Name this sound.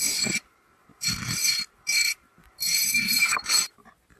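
disc sander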